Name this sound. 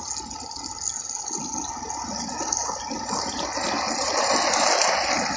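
water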